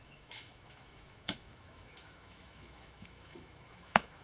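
A few separate sharp taps and knocks as raw beef is handled on a round wooden chopping board, the loudest a single sharp knock near the end.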